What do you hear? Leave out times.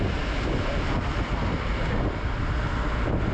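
Cab interior of a moving goods truck: steady low engine drone with tyre and wind noise.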